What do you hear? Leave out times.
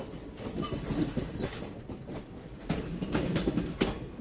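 Express passenger train running, its wheels clattering over rail joints with a steady rumble and irregular clicks and knocks that come in thicker clusters.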